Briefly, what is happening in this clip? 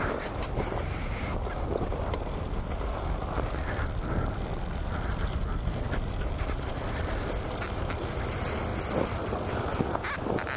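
Dirt bike engine running steadily as the bike rides along a dirt single-track trail.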